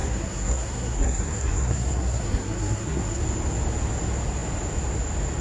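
Steady background noise: a low rumble with a constant high-pitched whine over a faint hiss.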